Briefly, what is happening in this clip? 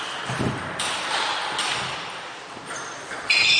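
Table tennis rally.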